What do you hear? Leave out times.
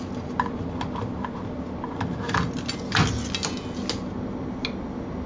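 Film reels and the rollers of a flatbed film editing table being handled: scattered small clicks and knocks over a steady low hum.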